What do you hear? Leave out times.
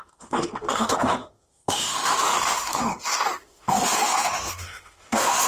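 Small hand trowel scraping stiff, gritty concrete mix out of a plastic five-gallon bucket in repeated scraping strokes, coming in bursts with short pauses between.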